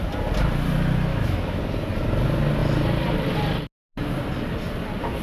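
Busy street-side ambience: a steady low rumble of passing traffic with people talking in the background. The sound cuts out completely for a moment about two-thirds of the way through.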